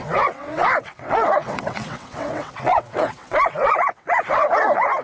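A pack of hunting dogs, Kazakh tazy sighthounds, yelping and barking excitedly in rapid short calls, several a second, with a brief lull about two seconds in.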